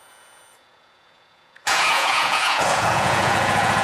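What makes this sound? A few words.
motorcycle engine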